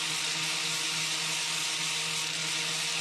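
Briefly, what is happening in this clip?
Power drill running steadily, grinding rust buildup off a snowblower auger shaft, with a constant hum under a high grinding hiss.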